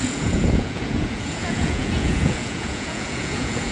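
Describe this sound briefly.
JR 205 series electric commuter train rolling along the tracks: a heavy rumble of wheels on rail with clicks over the joints and a couple of brief high wheel squeals.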